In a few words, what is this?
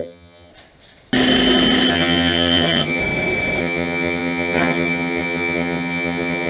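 food processor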